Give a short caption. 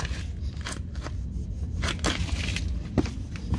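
Microfiber rag rubbing scratch remover into a metal running board: a steady low rubbing noise, with a few sharp knocks.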